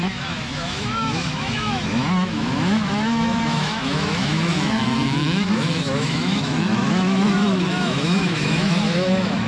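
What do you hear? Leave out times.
Several small dirt bike engines running throughout.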